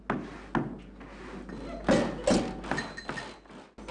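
Irregular sharp knocks and bangs from improvised percussion on household items, some strikes leaving a short ring. The loudest pair comes about two seconds in.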